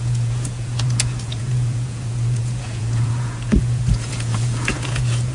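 Light clicks and taps of craft tools and plastic pieces handled on a work table, with a soft knock about three seconds in as a clear acrylic case is set down. Sharp clicks near the end as a small plastic sequin jar is opened, over a steady low hum.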